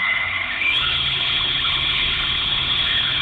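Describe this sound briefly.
Small electric RC helicopter's motor and rotor, heard from a camera mounted on the helicopter itself, running as a loud, steady whine.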